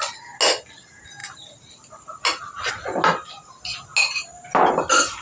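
Spoon and fork clinking and scraping against plates while eating, in short irregular strokes, the loudest about four and a half seconds in.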